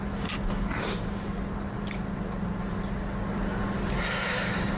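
A man choked up and fighting back tears: a few short sniffs and breaths, then a longer breath about four seconds in, over a steady low hum.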